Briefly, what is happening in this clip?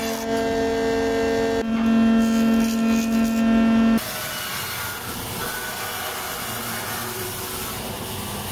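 Woodworking machines cutting wood for cue sticks: first a motor-driven cutter running with a steady whine as a wooden strip is fed through.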